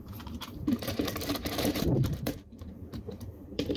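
Hard plastic toy parts clicking and clattering as the DX Swordfish Zord pieces are handled and snapped onto the Samurai Megazord, with a dense run of clatter in the middle that is loudest about two seconds in, then a few lighter clicks near the end.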